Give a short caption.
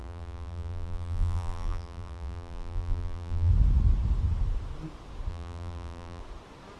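Flying insects buzzing close to the microphone around flowering ragwort.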